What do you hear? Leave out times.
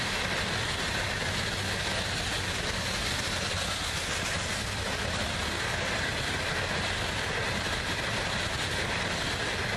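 Loaded coal cars of a long freight unit train rolling past: a steady rumble of steel wheels on rail, with a faint steady high ringing over it.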